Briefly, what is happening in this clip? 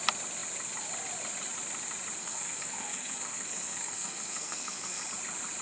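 Steady high-pitched drone of insects in roadside forest, with a vehicle engine idling faintly beneath it and a few sharp clicks.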